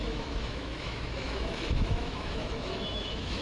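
Steady low background rumble, with a brief dull thump about halfway through.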